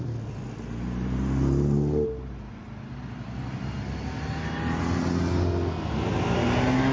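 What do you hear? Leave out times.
A procession of classic cars driving past one after another, each engine rising in pitch as the car accelerates away.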